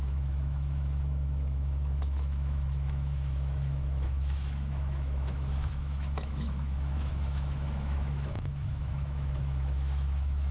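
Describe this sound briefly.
Evinrude 90 outboard motor running steadily as the boat moves through choppy water, with wind and water noise.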